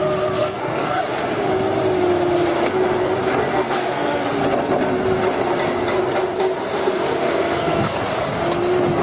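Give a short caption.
Heavy diesel engine of a truck-mounted cable-logging tower yarder running under a steady mechanical noise, its pitch stepping up and down repeatedly as it works.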